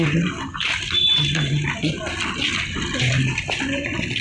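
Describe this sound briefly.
Indistinct talking over a steady rushing hiss.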